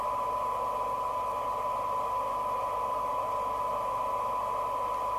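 Rotel RVC240 FM CB radio receiving a weak test signal during alignment: a steady test tone over an even receiver hiss, the radio's recovered audio.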